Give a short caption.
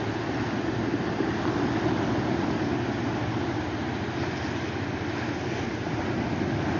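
Small sea waves breaking and washing up over sand, a steady surf noise that swells and ebbs.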